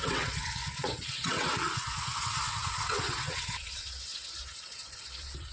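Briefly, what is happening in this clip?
Chicken pieces added to hot masala in a non-stick kadai and stirred with a spatula: repeated sharp knocks of the spatula against the pan.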